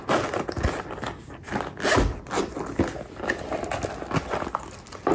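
Zipper of a zippered carrying case being pulled open around the case's edge in a series of short, irregular rasps, with a few clicks and rustles as the case is handled and opened.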